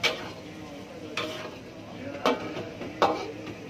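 A ladle scraping and knocking against a wok four times while a salted-squid and tofu stir-fry sizzles in its sauce over a gas flame.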